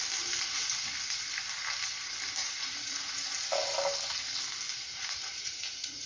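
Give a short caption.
Bacon strips sizzling faintly in oil in a frying pan, with scattered small crackles. A few short utensil knocks as pieces are lifted out onto the plate.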